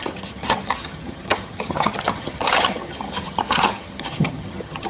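Folded paper glider being picked up and handled, the paper rustling and crackling in a string of short, irregular crackles and taps.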